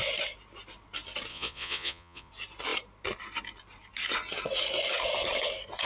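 Cardstock pillow box being folded by hand: faint rustling and scraping of the card, with a few light clicks, loudest from about four and a half to five and a half seconds in.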